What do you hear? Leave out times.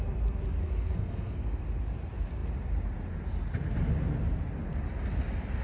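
Outdoor street ambience in falling snow: a low wind rumble on the microphone over distant traffic.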